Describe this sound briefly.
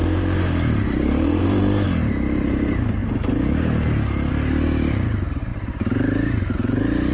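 Dirt bike engine being ridden hard, its pitch climbing and falling again and again as the throttle is opened and closed through the gears.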